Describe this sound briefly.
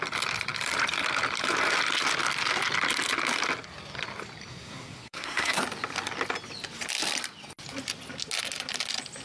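Water splashing and cockle shells clattering in several separate bursts as the cockles are handled in a basin of water and stirred in a wok of cooking water.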